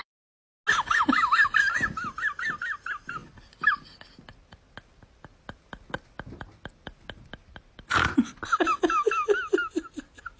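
High-pitched, rapid giggling in two spells, with a run of quick clicks between them, about five a second.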